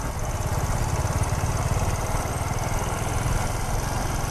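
Motorcycle engine running steadily while being ridden, a dense low rumble with rapid pulsing and no change in pace.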